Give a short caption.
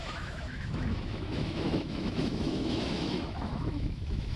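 Wind buffeting the camera microphone while riding fast down a groomed snow slope, with the board sliding over the snow: a loud, steady rushing noise.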